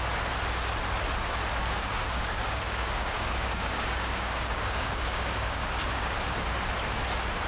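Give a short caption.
Steady rain falling, an even hiss with faint individual drop ticks.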